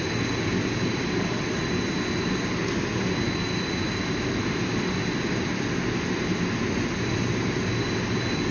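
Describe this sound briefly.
Steady, unbroken machinery noise from a rubber hose extrusion production line, with a thin high whine running through it.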